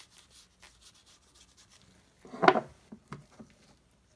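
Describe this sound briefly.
Gloved fingers rubbing shoe grease into a leather knife sheath.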